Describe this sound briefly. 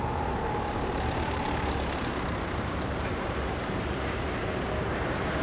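Street traffic: cars driving past.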